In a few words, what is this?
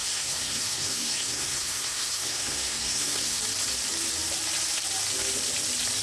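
frying meat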